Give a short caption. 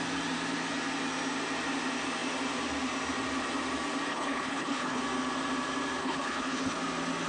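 Tormach 770M CNC milling machine's spindle running at a steady speed while a 90-degree chamfer mill cuts along the edges of a 6061 aluminium part: a constant low hum with higher steady whines over it.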